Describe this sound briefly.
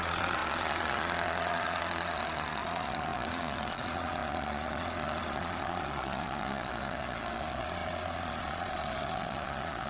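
1972 Ford 5000 tractor engine running steadily under load while pulling a furrowing plough through the field.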